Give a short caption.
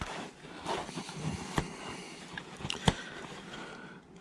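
A carving knife cutting into a wood block: irregular slicing strokes with sharp clicks as wood chips break away.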